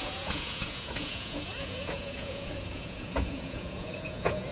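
Small narrow-gauge steam locomotive hissing steam as it pulls its train away, the hiss fading. Irregular sharp clicks from the wheels and couplings run through it.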